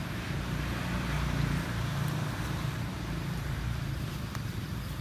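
Steady low background rumble with a faint even hiss.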